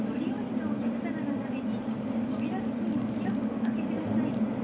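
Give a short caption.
Fukuoka City Subway 3000-series linear-motor train heard from the cab, running through a tunnel.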